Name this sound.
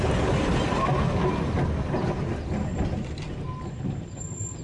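tram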